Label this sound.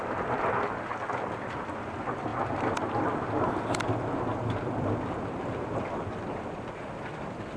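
thunderstorm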